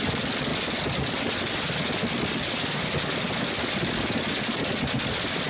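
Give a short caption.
Supercharged nitromethane-fuelled AA/FD dragster engine cackling at idle, loud and steady.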